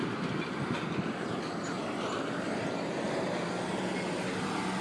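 Autocar roll-off truck's diesel engine running, a steady noisy rumble with a low steady hum coming in about halfway through.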